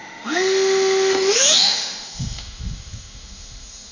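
Electric ducted fan of a 3D-printed RC MiG-21 jet spooling up to a loud whine about half a second in. Its pitch rises near the two-second mark as the plane is launched, and the whine then fades as it flies off. A few low thumps come about halfway through.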